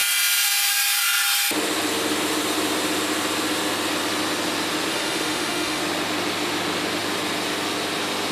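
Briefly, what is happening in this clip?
Hydraulic band sawmill running with its blade sawing through a log.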